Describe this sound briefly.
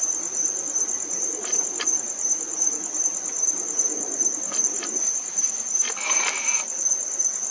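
Crickets trilling in a steady, continuous high-pitched chorus.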